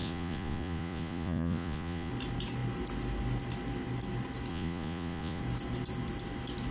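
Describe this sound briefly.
Stainless steel chopstick clinking and scraping against the inside of a glass test tube as a cotton plug is pushed into place: scattered light, irregular clicks.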